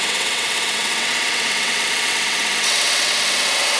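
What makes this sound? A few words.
belt sander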